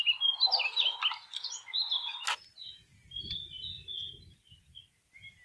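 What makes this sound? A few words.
power tool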